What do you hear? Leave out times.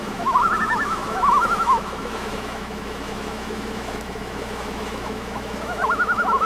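Agitated birds calling over and over in short, quavering cries.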